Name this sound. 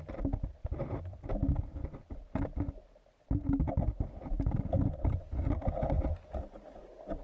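water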